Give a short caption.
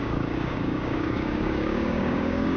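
Honda CRF450RX's single-cylinder four-stroke dirt bike engine idling steadily.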